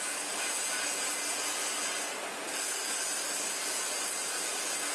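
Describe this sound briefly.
Metalworking noise.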